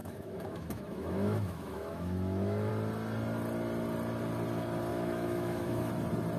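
Boat outboard motor close by, revving up about half a second in, then running at a steady pitch before cutting away sharply near the end.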